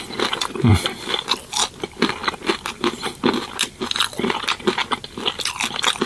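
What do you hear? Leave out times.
A loud crunch as teeth bite into a crisp corn taco shell.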